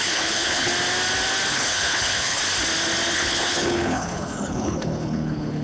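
Twin-turbocharged 427 LT2 V8 in a C8 Corvette under hard acceleration: loud, rushing engine and induction noise with the engine note rising slowly. About three and a half seconds in it backs off, a high whistle falls away, and the engine settles into lower, steadier running.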